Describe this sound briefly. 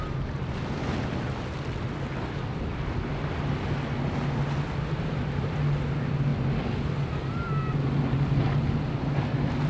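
Motorboat engines droning steadily.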